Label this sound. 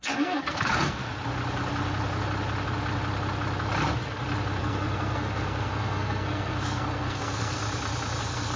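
truck engine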